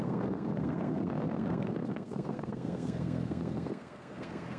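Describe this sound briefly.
Carrier Performance Series central air conditioner's outdoor condenser unit running, its fan air blowing across the microphone held close to the grille.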